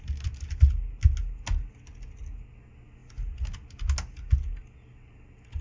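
Typing on a computer keyboard: irregular keystrokes with short pauses, then a quick run of keys near the end.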